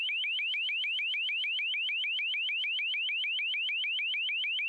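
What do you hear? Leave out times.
LRAD (Long Range Acoustic Device) bird-deterrent tone.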